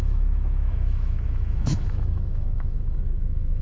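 Low, steady rumble in the cabin of a Ford Mustang EcoBoost moving slowly, with one sharp click about two seconds in.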